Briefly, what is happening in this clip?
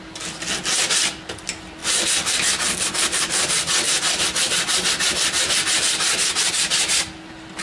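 Sandpaper on a sanding block rubbed rapidly back and forth over a Mauser 98K bayonet's ribbed grip panel held in a vise, in long runs of fast strokes broken by short pauses.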